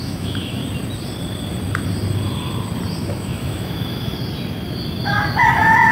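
A rooster crows once near the end, a call of about a second and a half, over faint insect chirping.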